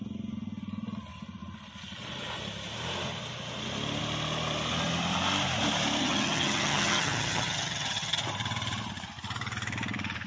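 Quad bike (ATV) engine running and revving as it drives through a muddy puddle, with water and mud splashing. It grows louder from about two seconds in, is loudest as it goes close by, and fades near the end.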